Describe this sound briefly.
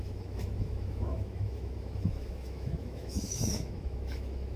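Cloth rustling and handling noises as black fabric pants are turned over and shaken out.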